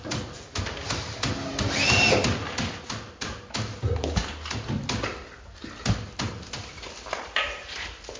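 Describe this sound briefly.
Knocks and taps of hand work on a roof-window frame.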